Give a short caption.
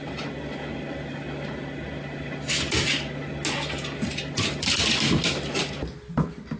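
Cardboard box knocked and scraped by a pet moving in and around it: irregular thuds and rustles, in small clusters, over a steady low hum.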